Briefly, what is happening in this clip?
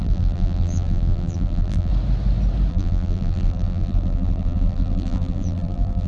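A steady low rumble whose loudness flutters quickly and unevenly, with a few faint, brief higher tones.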